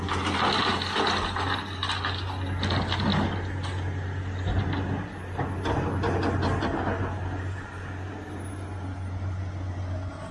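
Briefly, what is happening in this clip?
Sumitomo SH490 excavator's diesel engine running steadily under load as it swings and dumps soil.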